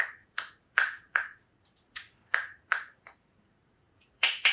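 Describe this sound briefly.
Percussive massage strokes.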